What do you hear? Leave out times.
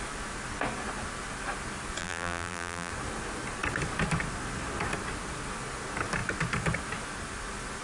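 Computer keyboard typing in short clusters of keystrokes.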